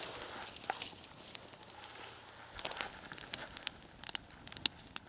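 Young campfire of dry twigs and sticks crackling, with sharp pops scattered through that come more often from about two and a half seconds in.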